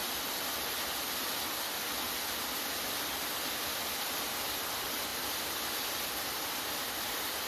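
Heavy rain falling: a steady, dense hiss of rain with no breaks.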